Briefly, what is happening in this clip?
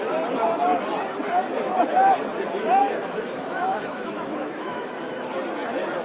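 Indistinct voices of spectators and players chattering and calling out across the football ground.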